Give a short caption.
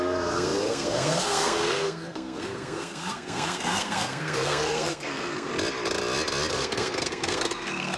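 Off-road enduro motorcycles revving as they ride past, their engine pitch rising and falling. Several bikes are often heard at once.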